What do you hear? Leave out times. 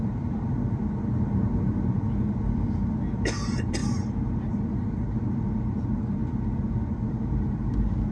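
Cabin noise of a Boeing 737 taxiing: the jet engines' steady low rumble at idle, heard from inside the cabin by the wing.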